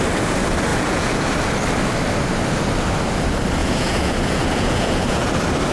Whitby, UK - high tide ...
high tide ... lavaliers clipped to sandwich box ... bird calls from ... redshank ... rock pipit ... oystercatcher ... black-headed gull ... herring gull ...